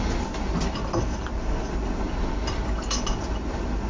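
A few faint, sharp clicks and clinks, the loudest about three seconds in: ice cubes cracking and shifting in a glass jug of water.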